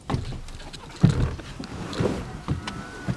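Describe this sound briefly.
Clicks and rattles of keys being handled.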